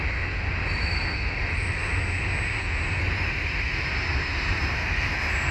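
Wind rumbling on the microphone over a steady outdoor hiss, with the faint high whine of an Opterra RC flying wing's electric motor and propeller, its pitch changing a few times as the plane flies past and climbs.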